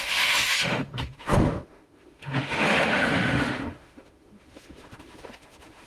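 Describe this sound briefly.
A small stone being rubbed hard on wet sandpaper to polish it.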